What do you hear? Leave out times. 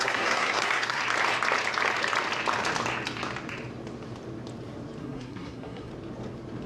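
Audience applauding.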